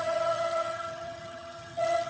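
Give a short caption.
CNC router spindle whining at a steady high pitch while its bit carves a wooden cylinder held in the 4-axis rotary, with the hiss of the cut under the whine.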